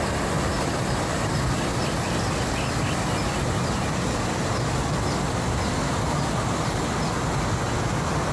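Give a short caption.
Steady outdoor background noise with faint, repeated high-pitched chirps.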